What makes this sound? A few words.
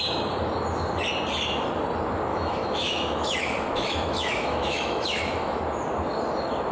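plastic wrapper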